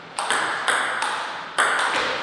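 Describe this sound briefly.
Table tennis ball clicking off bats and table in a rally, each hit ringing on in a reverberant hall. Two hits, a pause.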